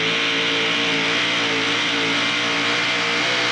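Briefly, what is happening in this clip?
Modified four-wheel-drive pulling truck's engine running loud at high revs as the truck drags the pulling sled, its note wavering slightly.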